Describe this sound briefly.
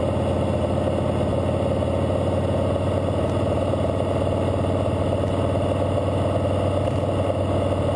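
Harley-Davidson Fatboy Lo's air-cooled V-twin running steadily as the motorcycle rolls along at parade pace, a constant low drone with no change in revs.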